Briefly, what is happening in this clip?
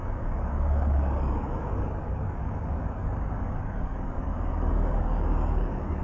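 Road traffic: double-decker buses and cars driving past close by, with engine rumble and tyre noise swelling and fading as each vehicle passes.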